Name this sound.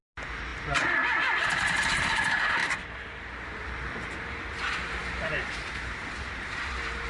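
car engine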